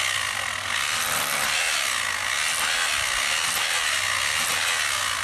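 Electric chipping hammer chiselling old stone veneer and mortar off a wall, running continuously with uneven surges in loudness as the bit bites into the stone.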